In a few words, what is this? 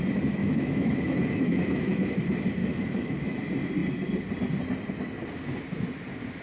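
passenger train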